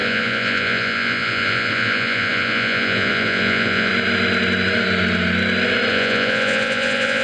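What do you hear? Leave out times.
Multirotor drone's electric motors and propellers whining loudly, heard from a camera mounted on the drone itself.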